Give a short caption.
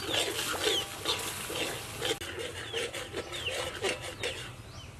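Many rapid, high, descending bird chirps over the scrape of a spatula stirring sauce in a wok.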